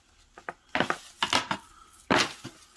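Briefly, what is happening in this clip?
Handling noise as a USB cable and packaging are handled: a string of short taps and rustles with quiet gaps between.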